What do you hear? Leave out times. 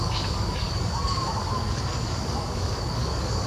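Steady high-pitched drone of insects, over a low steady rumble.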